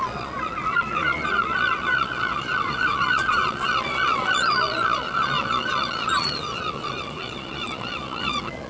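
Herring gull calling in a long, fast run of short rising-and-falling yelping notes that breaks off shortly before the end.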